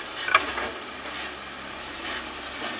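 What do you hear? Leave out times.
Diesel engines of a Kobelco hydraulic excavator and an Isuzu dump truck running steadily, broken by about ten sharp knocks and clanks of soil and rock dropping into the truck's steel bed.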